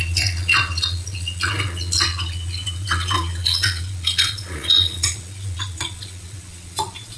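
Distilled water poured in a thin stream from a plastic jug into a glass bottle: a faint trickle with small drips and clinks, its pitch rising slowly as the bottle fills for the first few seconds. A low steady hum runs underneath.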